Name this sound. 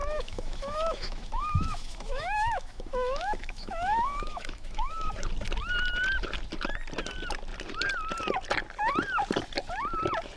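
puppy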